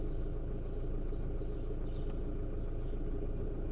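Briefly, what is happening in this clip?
VW Golf Mk5 engine idling steadily, heard from inside the cabin as an even low hum.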